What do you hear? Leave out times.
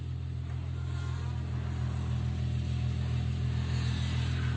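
Ford Mustang engine running.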